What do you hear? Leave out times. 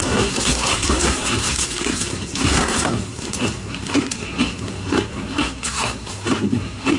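Ice being bitten and chewed.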